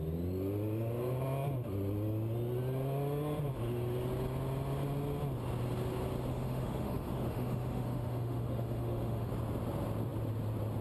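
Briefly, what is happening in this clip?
Suzuki Bandit 1200S inline-four engine accelerating.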